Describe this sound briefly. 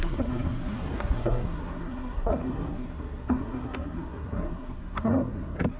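Bicycle rolling over interlocking paving stones, with a steady rumble and hiss of wind on the camera microphone and scattered clicks and rattles from the bike.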